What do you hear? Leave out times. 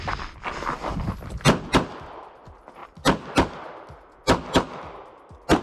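Glock 48 9mm pistol fired in four quick pairs of shots, eight shots in all.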